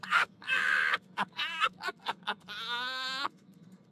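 A person's voice shouting in agitated bursts that the recogniser could not make out as words, ending in a long, wavering drawn-out cry that cuts off suddenly about three and a half seconds in.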